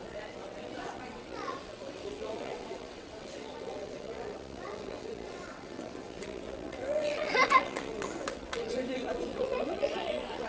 Leuven, Belgique - Commercial artery
People discussing on the main commercial artery, children running and screaming.
Leuven, Belgium, 13 October 2018